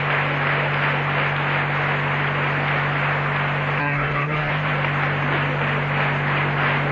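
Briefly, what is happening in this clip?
Steady noise with a low mains hum under it, unchanging throughout.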